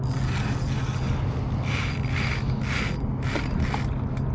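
Fishing reel ratcheting in four short bursts, each about half a second to a second long, as a carp runs against the drag during the fight.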